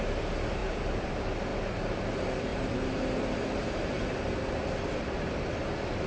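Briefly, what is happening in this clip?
Hong Kong double-decker tram heard from inside its upper deck as it moves slowly along the street: a steady rumble of the car running on its rails.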